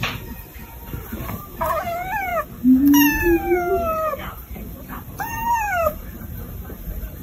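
Black kitten meowing about four times, small calls that fall in pitch at the end. The longest and loudest comes about three seconds in.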